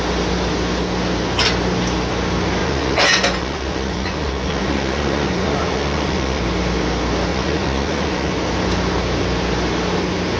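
Drilling rig machinery running with a steady drone, its pitch unchanging. Two sharp metal clanks on the rig floor, a lighter one about one and a half seconds in and a louder, ringing one about a second and a half later.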